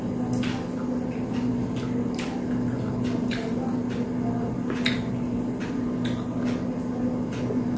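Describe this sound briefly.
Wet clicks and squishes of eating rice and chicken by hand: fingers pressing food against a plate and chewing, at scattered irregular moments over a steady low hum.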